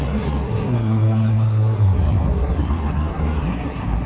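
Steady rumble of a motor vehicle engine running, with a low steady hum rising out of it about a second in and stopping a second later.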